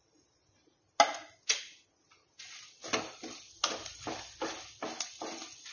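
Wooden spatula stirring dry red chillies, coriander seeds, cumin and garlic frying in a little ghee in a non-stick kadai: two sharp knocks about a second in, then regular scraping strokes, about three a second, over a faint sizzle.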